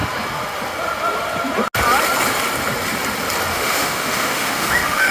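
Lazy-river water rushing and splashing, with faint voices and shouts over it; the sound breaks off abruptly twice, about two seconds in and near the end.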